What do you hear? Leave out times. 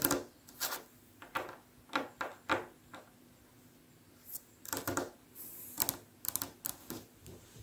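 Long fingernails tapping on a wooden table top: quick light clicks in irregular flurries, with short pauses between them.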